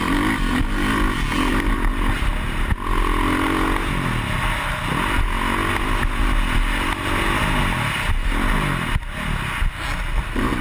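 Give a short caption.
Dirt bike engine heard close up from the bike itself, revving up and down over and over as it is ridden hard through a motocross track, with rushing wind noise and scattered knocks from the bike landing on bumps and ruts.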